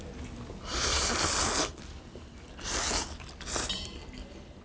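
Close-miked eating noises: a loud, noisy burst lasting about a second begins about a second in, followed by shorter bursts.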